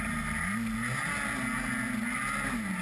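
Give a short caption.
Polaris snocross race snowmobile's two-stroke engine, heard from on board, revving up and falling back again and again as the sled rides the track.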